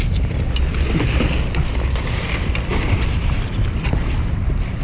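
Wind buffeting the microphone in a steady low rumble, with scattered short rustles and clicks from leafy branches being handled.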